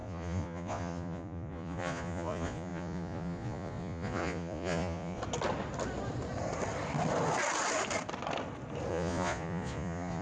A fs powerslide done with a skateboard on polished concrete, emiting that classic scratchy delicious sound